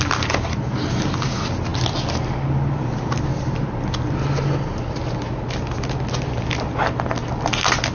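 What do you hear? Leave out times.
Paper and a clear cellophane sleeve being handled: quiet rustles with a few light clicks.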